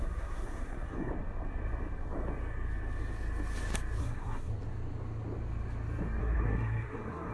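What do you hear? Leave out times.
A steady low rumble with a hiss over it, of the kind a moving road vehicle makes, shifting in level a few times.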